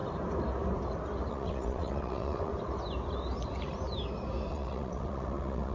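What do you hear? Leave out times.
Outdoor ambience of a steady low rumble, with birds chirping faintly above it.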